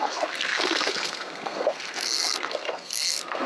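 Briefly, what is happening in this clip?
Shallow lake water sloshing and splashing around a wader's legs and feet in waterlogged grass, a string of irregular small splashes and swishes.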